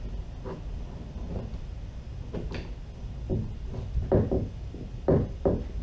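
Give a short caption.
Irregular sharp plastic clicks and knocks as fishfinder mounting hardware and its cable are handled against a plastic kayak hull, about half a dozen in all.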